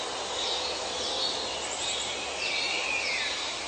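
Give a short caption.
Tropical forest ambience: many birds calling, with short chirps and whistles overlapping over a steady background hiss.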